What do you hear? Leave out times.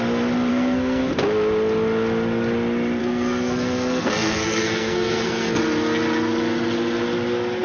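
Porsche 911 GT3 Cup race car's flat-six engine accelerating hard on track.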